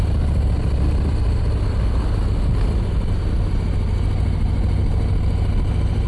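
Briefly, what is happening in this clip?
Harley-Davidson V-twin motorcycle engine running under way, a deep steady rumble.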